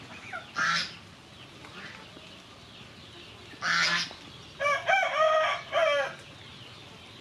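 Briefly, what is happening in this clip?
Chickens calling.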